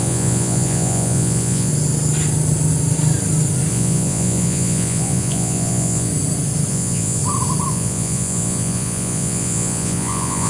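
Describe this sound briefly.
Outdoor ambience.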